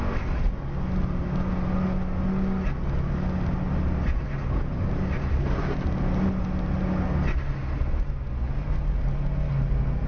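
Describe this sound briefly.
Audi car engine heard from inside the cabin while driving hard.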